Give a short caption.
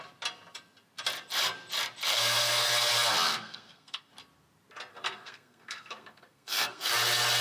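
Cordless electric ratchet driving in bash-plate bolts.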